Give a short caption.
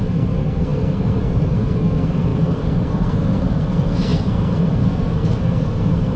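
Steady low cabin noise of an Airbus A380 airliner in cruise flight, the engines and airflow heard from inside the cabin.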